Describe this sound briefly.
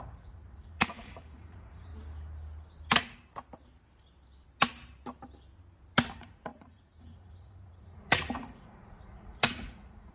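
Sharp chopping blows.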